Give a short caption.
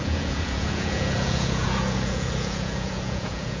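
A low, steady mechanical rumble, like a motor vehicle's engine running.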